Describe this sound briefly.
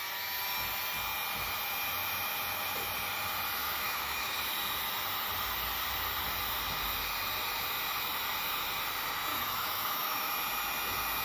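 Ace electric heat gun running steadily, blowing hot air to shrink heat-shrink tubing over a crimped copper ring terminal.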